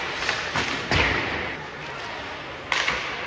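Ice hockey shooting drill: several sharp cracks of sticks firing pucks and pucks striking the boards, spaced irregularly over a few seconds, each with a short hissing tail.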